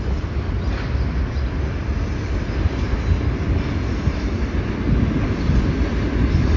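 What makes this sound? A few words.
electric train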